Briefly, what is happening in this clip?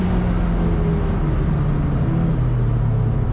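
Ford Fiesta ST180's turbocharged 1.6 EcoBoost four-cylinder engine heard from inside the cabin at speed on track.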